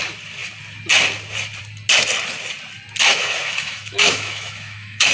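A hoe chopping and scraping through concrete mix spread on the ground: six sharp strikes, about one a second, each trailing off in a short gritty scrape.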